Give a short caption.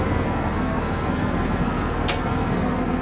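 Diesel railcar running.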